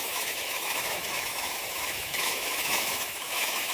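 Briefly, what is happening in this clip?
Skis sliding and scraping over snow through a series of turns: a steady hiss that swells and dips as each turn is carved.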